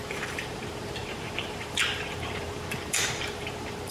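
Close-miked chewing of a bite of corn on the cob: sharp wet crunches and mouth clicks, three louder ones about a second apart in the second half, over a faint steady hum.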